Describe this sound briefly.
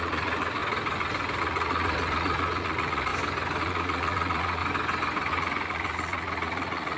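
Sonalika Tiger 55 tractor's diesel engine running steadily at low speed as the tractor moves off slowly.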